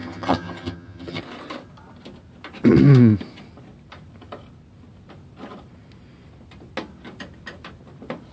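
Scattered small clicks and knocks of a PCI Express graphics card being handled and lined up with its motherboard slot and the metal case's rear bracket. About three seconds in there is one brief, louder sound whose pitch falls.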